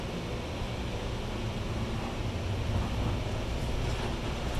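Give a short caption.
Light rail car running, heard from inside the passenger cabin: a steady low rumble with a few sharp clicks from the wheels on the track.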